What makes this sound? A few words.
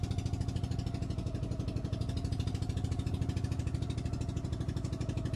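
boat engine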